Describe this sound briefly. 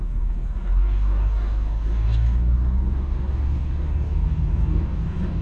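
Inside the cab of a Ford F-250 with the 6.7 Powerstroke turbo-diesel V8, driving on the road.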